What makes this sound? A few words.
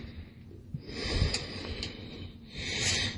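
breathing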